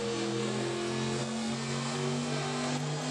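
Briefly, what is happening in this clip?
Modified gasoline pickup-truck engines at full throttle pulling a weight sled. The first engine holds high revs.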